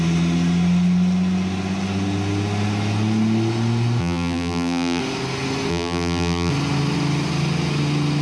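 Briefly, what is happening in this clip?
Remapped Audi A5 3.0 TDI V6 diesel with a Milltek exhaust running under load, over a constant rushing noise.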